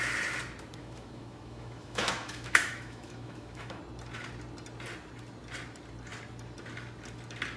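Plastic vertical blinds being handled: scattered light clicks and clacks of the vanes and track, the sharpest about two and a half seconds in, over a low steady hum. A hiss cuts off about half a second in.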